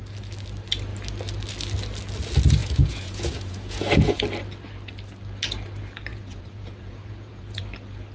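Gnawed boiled-corn cobs handled and set down on a table: a few soft knocks about three and four seconds in, the last the loudest, over a steady low hum.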